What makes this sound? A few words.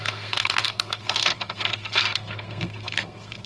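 plastic sheet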